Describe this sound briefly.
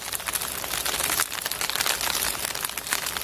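Steady rain pattering.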